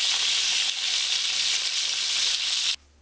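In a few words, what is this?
frying pan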